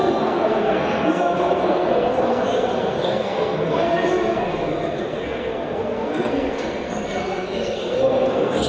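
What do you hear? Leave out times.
A handball bouncing on a wooden sports-hall floor, echoing in the large hall, with voices talking and calling throughout.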